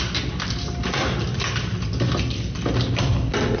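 A bunch of keys jangling and clicking against a door lock while it is being unlocked, a run of irregular sharp metallic clicks; the door is double locked.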